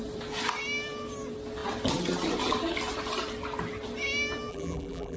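A kitten meowing twice, about a second in and again near the end, over the splash of milk being poured into a plastic tub, with a steady hum underneath.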